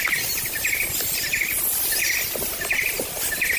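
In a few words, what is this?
chirping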